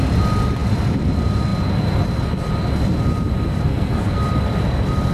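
A heavy truck's diesel engine runs with a steady low rumble while towing a house on a multi-axle moving dolly. A backup alarm beeps about once a second over it.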